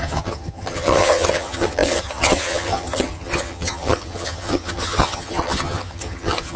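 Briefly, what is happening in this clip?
Close-up chewing and crunching of a mouthful of shaved ice, a steady stream of crisp, irregular crunches.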